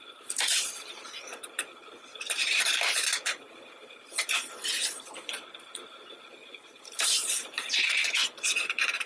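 Pages of a thick hardcover photo book turned and smoothed flat by hand: paper rustling and sliding in several short bursts, the longest about three seconds in and from about seven to nine and a half seconds.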